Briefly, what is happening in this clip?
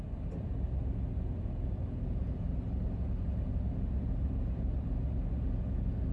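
Steady low rumble of a moving vehicle, even throughout with no distinct events.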